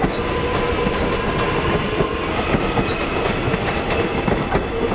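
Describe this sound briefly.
Metro X'Trapolis electric multiple unit running through the junction.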